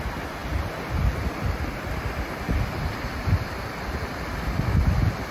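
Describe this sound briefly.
Small waterfall splashing steadily over rock ledges.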